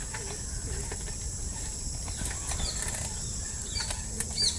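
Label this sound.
bird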